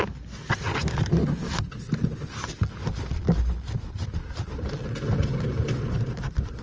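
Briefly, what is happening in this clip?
Close-up handling sounds of gloved hands working a nut onto the rear shock absorber's top stem through the trim access hole: irregular clicks and knocks of metal and plastic, with rustling and rubbing.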